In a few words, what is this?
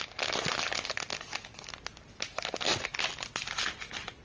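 candy wrapper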